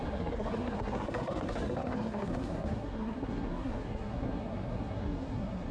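A vehicle passing, swelling and fading about one and a half seconds in, over steady street noise.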